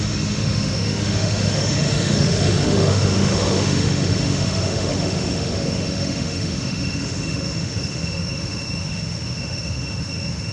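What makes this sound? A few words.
engine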